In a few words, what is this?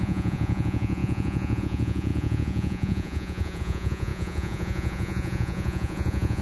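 motorcycle engine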